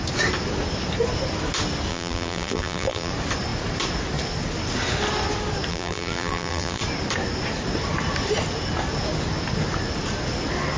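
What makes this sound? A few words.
dishes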